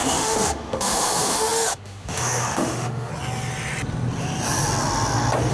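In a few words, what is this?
power drill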